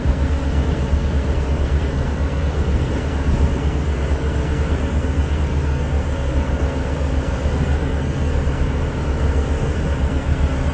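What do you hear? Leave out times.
Motor yacht's engines running steadily under way, a deep drone mixed with the rush of the wake and spray along the hull.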